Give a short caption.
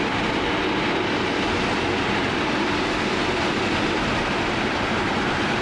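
Freight train of intermodal wagons carrying road trailers rolling past close by, a steady rumble of wheels on rails.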